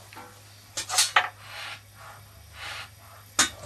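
Steady low hum from the switched-on guitar amplifiers, with a few brief soft noises in between.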